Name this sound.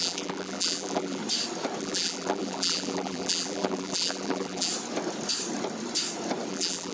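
stamping press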